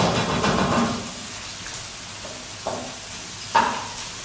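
Scrambled egg, chicken and vegetables sizzling in a hot pan while a wooden spatula stirs and scrapes them. There is a longer scraping stir about a third of half a second in and two short scrapes about two and a half and three and a half seconds in.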